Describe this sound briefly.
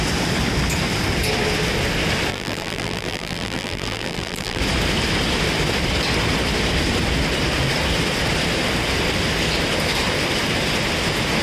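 Heavy rain mixed with hail falling, a steady hiss with a few sharp ticks.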